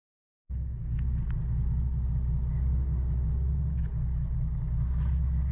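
Car engine running with a steady low rumble, heard from inside the car's cabin, cutting in just under a second in.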